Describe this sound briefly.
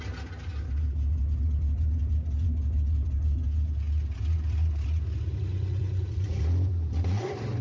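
BMW E30's M20 inline-six on individual throttle bodies idling steadily with a deep rumble while the throttle bodies are being synchronised.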